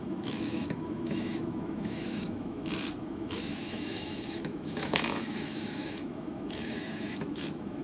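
Legomo mini robot's tiny gear motors whirring in about eight short bursts, starting and stopping sharply, as the robot drives and turns in spurts; the longest runs fall near the middle.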